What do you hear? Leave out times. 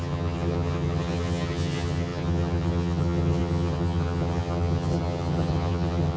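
Steady low rumble of a ferry under way: engine drone and hull noise with no breaks.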